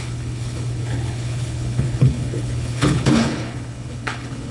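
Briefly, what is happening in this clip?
Kitchen handling sounds: a few short knocks and clicks.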